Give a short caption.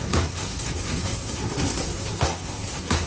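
The 1893 Oriental gas engine, a large two-cylinder sternwheeler engine, running with sharp firing pops over a steady low drone.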